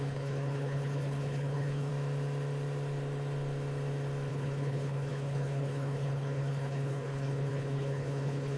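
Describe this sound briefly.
Sport motorcycle engine accelerating through the gears.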